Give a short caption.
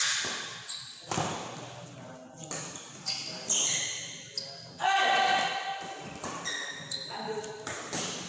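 Badminton rally: rackets hitting the shuttlecock again and again, sharp cracks that ring on in a large, echoing hall, with a short lull before the hits start again.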